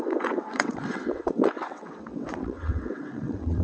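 Footsteps on loose gravel and dry dirt: a series of quiet, irregular crunching steps.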